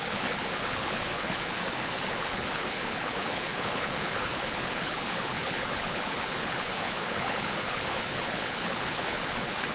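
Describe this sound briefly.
Small waterfall falling in thin streams onto rock and a pool, a steady splashing patter like heavy rain.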